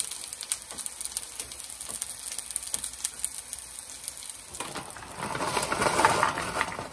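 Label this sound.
kitchen utensils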